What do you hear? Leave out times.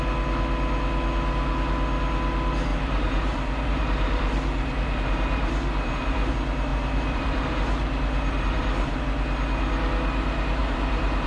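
Heavy diesel truck engine running steadily.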